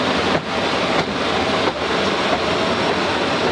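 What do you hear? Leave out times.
Steady, loud, even roar of running machinery on an airfield ramp, with a few brief dips in level.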